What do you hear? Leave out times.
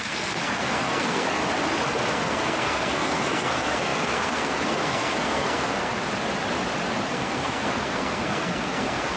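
Steady rush of falling water from the Dolgoch Falls waterfall on the Nant Dol-gôch stream.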